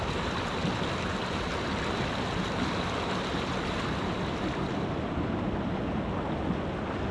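River water rushing and splashing over rocks in a rapid, close to the microphone at water level: a steady roar of white water.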